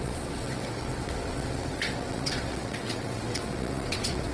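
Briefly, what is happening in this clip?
Metal tongs clinking against a grill grate as lobster tails are turned, a handful of sharp, scattered clicks over a steady low hum.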